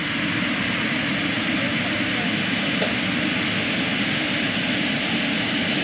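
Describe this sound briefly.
Steady jet aircraft noise.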